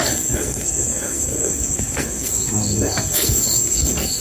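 Crickets chirring in a steady, high, even trill, with a couple of faint knocks near the end.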